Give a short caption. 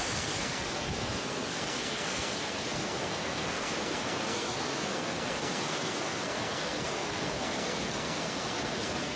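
Rough sea with waves breaking, a steady wash of surf noise, and wind buffeting the microphone in stronger gusts now and then.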